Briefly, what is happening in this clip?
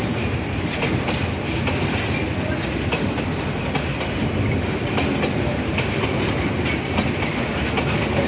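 Freight train of oil tank wagons rolling past close by: a steady rumble of wheels on rail, clacks as the wheels cross rail joints, and an on-and-off high-pitched wheel squeal.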